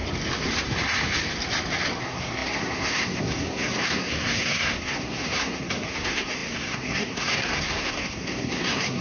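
A large sheet of white paper being unrolled, shaken out and spread flat, rustling and crinkling in irregular handfuls every second or so over steady background noise.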